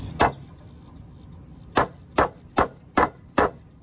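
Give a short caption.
Claw hammer driving a nail into a wooden step board: a single blow.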